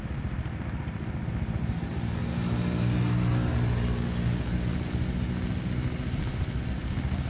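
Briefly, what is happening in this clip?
A motor vehicle's engine passing along a flooded road.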